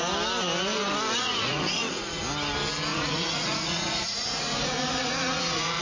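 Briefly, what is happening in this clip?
Several fifth-scale gas-powered RC off-road trucks and buggies racing, their small two-stroke engines revving up and down over one another.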